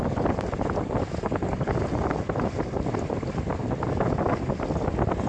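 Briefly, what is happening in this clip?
Wind buffeting the microphone and water washing along a sailboat under way.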